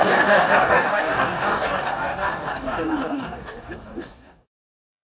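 A crowd laughing, dying away gradually and stopping about four and a half seconds in.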